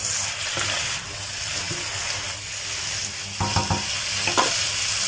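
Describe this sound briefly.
Shredded cabbage and dried shrimp stir-frying in hot oil in a wok, with a wooden spatula stirring.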